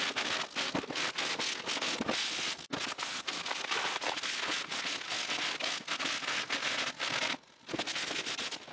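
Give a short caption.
Sandpaper worked back and forth by hand over bodywork: a continuous rough, scratchy rasping full of tiny irregular clicks.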